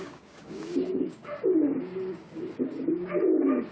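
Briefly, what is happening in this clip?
Several domestic pigeons cooing, one low call after another with calls overlapping.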